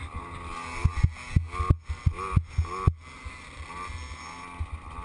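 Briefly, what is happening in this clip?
Small youth dirt bike engine running along a trail, its pitch rising and falling with the throttle, heard from a helmet camera with frequent thumps and low buffeting on the microphone.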